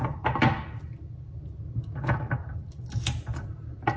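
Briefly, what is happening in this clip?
Gloved hands handling small glass jars with metal lids on aluminium foil: scattered light clicks and taps with brief rustling and crinkling as tape is pressed over the lid holes, over a faint steady low hum.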